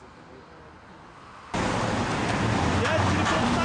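Outdoor city traffic ambience, faint at first, then a sudden jump in level less than two seconds in to louder, rumbling road traffic noise.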